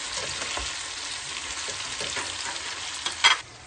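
Chicken, carrots and potatoes sizzling in a non-stick wok while a ladle stirs them, with small scrapes and taps. About three and a half seconds in, a glass lid clanks down onto the pan and the sizzling drops to a quieter, muffled hiss under the lid.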